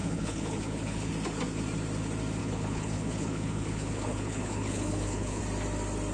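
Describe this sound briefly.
JCB 3DX backhoe loader's diesel engine running steadily under load while the backhoe digs and swings, its note shifting a few times as the hydraulics work.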